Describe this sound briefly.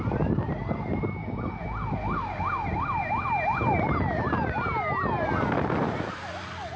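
Emergency-vehicle sirens sounding together.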